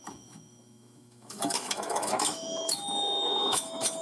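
1973 Gottlieb Home Run electromechanical pinball machine in play: a fading ring at first, then from about a second in its coils and relays clacking while its scoring bells ring several times.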